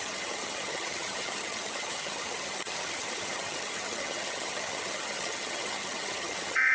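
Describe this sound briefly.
A steady hiss.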